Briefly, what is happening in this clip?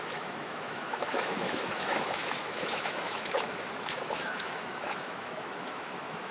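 A dog wading in a shallow river, its legs stirring and splashing the water in irregular small splashes over the steady rush of the stream.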